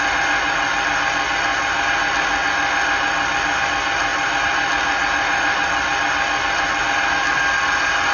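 HO-scale model of the JŽ 666 General Motors diesel locomotive, its ESU sound decoder playing a steady diesel engine idle through the model's small speaker.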